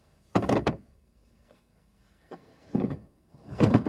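Three short bouts of handling noise, knocks and rattles, one about half a second in and two close together near the end.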